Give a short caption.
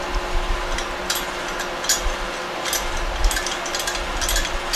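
Light metallic clinks and ticks, scattered and irregular, as a valve spring and its retainer are worked onto a lawnmower engine's cylinder head by hand. A steady low hum runs underneath.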